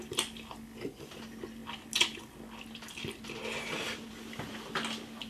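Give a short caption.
A person eating noodles from a bowl with a fork: quiet chewing, with scattered soft clicks.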